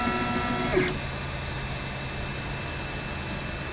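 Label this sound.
3D printer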